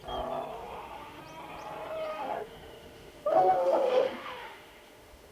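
Young African elephant calling twice while sparring: a long call of about two seconds, then a shorter, louder one a moment later.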